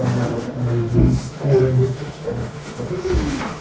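Low, indistinct voices of people talking in a classroom, with a soft knock or two.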